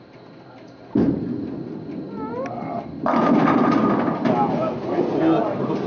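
A bowling ball is released onto the wooden lane with a sudden thud about a second in, rolls down the lane, and hits the pins with a loud crash about two seconds later. Spectators shout and yell while the ball rolls and again after the pins fall.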